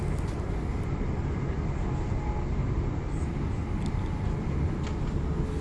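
A moving passenger train heard from inside the carriage: a steady low rumble of wheels running on the rails.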